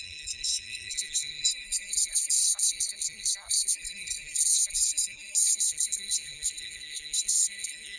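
High-pitched electrical hiss and whine from a running Don Smith-style spark-gap coil circuit, with a fast, even clicking beep. The builder takes the clicking beep to follow the firing rate of the spark gap.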